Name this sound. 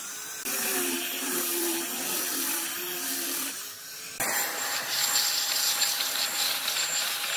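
angle grinder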